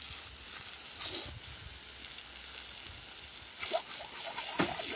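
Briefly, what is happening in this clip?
Jet of water from a garden hose hissing and splattering as a German shepherd bites and laps at the stream.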